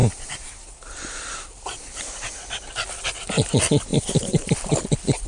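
A pocket-type American Bully puppy panting close by: two breaths soon after the start, then a quick, even run of breaths about six a second over the last two seconds.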